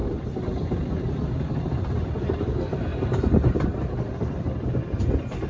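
Schynige Platte Railway rack train running, a steady low rumble with a few light rattles.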